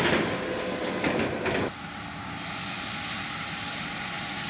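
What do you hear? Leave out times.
Case IH tractor's diesel engine running as it drives along a gravel road hauling a grain trailer.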